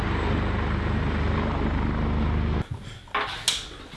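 Helicopter flying over, its rotor chop loud and steady, cut off abruptly a little under three seconds in. After that come quieter knocks and rubbing.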